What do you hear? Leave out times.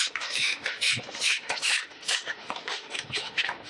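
Brown paper envelope being handled and opened: quick crackling and crinkling of stiff paper.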